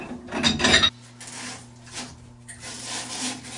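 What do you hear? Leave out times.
Metal-on-metal scraping and rubbing as wrenches turn a threaded fitting on the main water valve.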